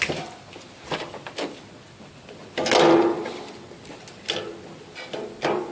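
Light clicks and knocks of small parts from a dismantled phone being picked up and handled, with one louder knock about two and a half seconds in that rings briefly.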